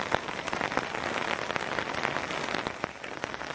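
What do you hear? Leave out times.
Steady rain falling.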